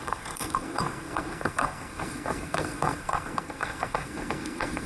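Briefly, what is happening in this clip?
Light, irregular clicks and ticks of a hand screwdriver turning the screws that hold down the top cover of an RS800 CVT transaxle.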